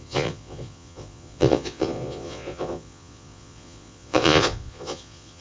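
Pink ceramic pumpkin candle jar being handled: its ceramic lid is lifted off with light clinks and knocks, and the jar is set down with a louder knock about four and a half seconds in, followed by a few small taps.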